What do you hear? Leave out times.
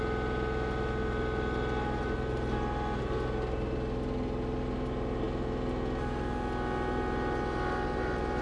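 Kubota LX2610 compact tractor's three-cylinder diesel engine running steadily while the front-loader grapple handles a log.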